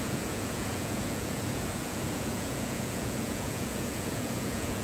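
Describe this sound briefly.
The steady, loud rush of water pouring over the cascades of Iguazu Falls.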